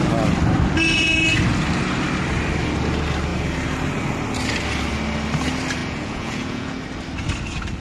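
A vehicle horn toots once, briefly, about a second in, over a steady low rumble of engine and traffic noise; a fainter horn-like tone comes again around the middle.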